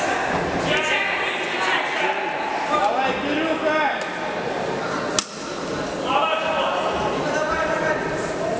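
Voices calling out over one another in a large, echoing hall during a cage fight, with one sharp smack about five seconds in.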